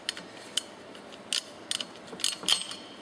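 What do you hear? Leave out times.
Ratchet wrench clicking as the air-chamber bolts of a piston pump are tightened, one short run of clicks per swing of the handle.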